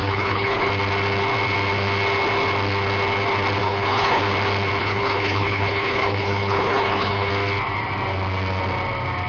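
Kawasaki ZX-6R Ninja's inline-four engine running steadily at high revs near top speed, about 250 km/h, under a heavy rush of wind on the onboard microphone. Near the end the sound dulls slightly and drops a little in level.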